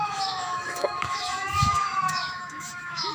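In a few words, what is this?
cat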